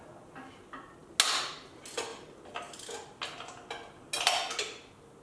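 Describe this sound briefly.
Hand wrench clinking and clicking against the metal of an engine's mount bracket while working at a hard-to-reach bolt.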